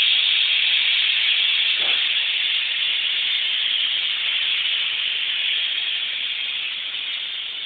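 Steam hissing steadily from a stovetop aluminium pressure cooker in which rice is cooking, fading gradually. A brief knock sounds about one and a half seconds in.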